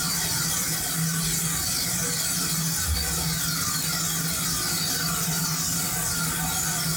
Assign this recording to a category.
Sound effects > Other mechanisms, engines, machines